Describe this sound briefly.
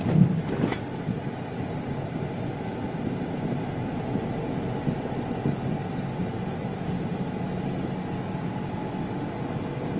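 Steady engine and road noise of a moving car, heard from inside the cabin.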